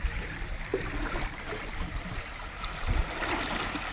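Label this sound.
sea waves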